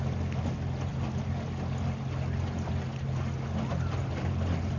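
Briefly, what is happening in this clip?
Small electric boat under way, heard from on board: a steady low rumble with a flickering wash of water noise.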